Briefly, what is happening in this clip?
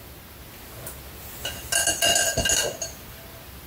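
Metal mesh strainer clinking against a glass bowl as it is handled and lifted out.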